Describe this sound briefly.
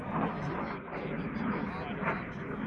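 Aircraft engine noise from military aircraft flying over the airfield.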